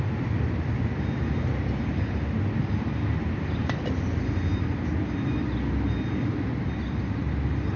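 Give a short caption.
Steady low outdoor rumble.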